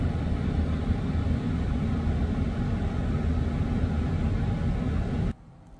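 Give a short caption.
Steady low rumble of a Ford's engine idling, heard from inside the parked cab.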